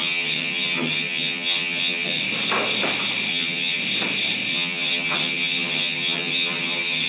Soundscapes > Nature
250728 014430 PH Insects chirping in the night
Insects (mostly crickets) chirping in the night. Pay attention to the change in the frequency of the chirp at #1:18 and #1:30. Quite amazing... Recorded from the window of a house located in the surroundings of Santa Rosa (Baco, Oriental Mindoro, Philippines)during July 2025, with a Zoom H5studio (built-in XY microphones). Fade in/out and high pass filter at 180Hz -48dB/oct applied in Audacity.
ambience, atmosphere, calm, chirp, chirping, chirrup, countryside, crickets, drops, field-recording, insects, nature, night, Philippines, rain, relaxing, Santa-Rosa, soundscape